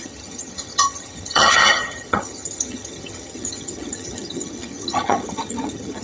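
A loud clatter of metal kitchenware about one and a half seconds in, with a few lighter clinks before and after it and a smaller knock near the end, over faint sizzling of potato snacks deep-frying in ghee in a kadhai.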